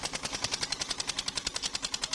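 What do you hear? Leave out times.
Petter-type single-cylinder stationary diesel engine running steadily with a rapid, even exhaust beat, fuelled on pure 100% jatropha oil instead of diesel.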